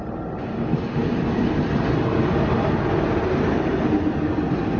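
Diesel shunting locomotive running as it passes close by, its engine noise growing louder about a second in and then holding steady.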